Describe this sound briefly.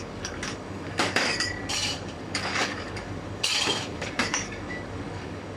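Glasses and dishware clinking and clattering, many short knocks and clinks, as glassware is washed and handled at a bar sink, over a steady low hum.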